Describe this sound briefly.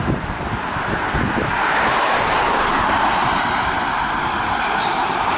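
A car passing close by from behind.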